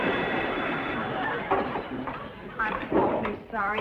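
Several people talking over one another, indistinctly, with a high wavering vocal cry near the end.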